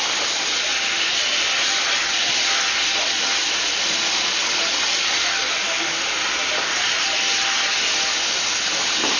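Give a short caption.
Water running steadily from a bathroom sink tap, splashing over a guinea pig being rinsed and into the foamy basin.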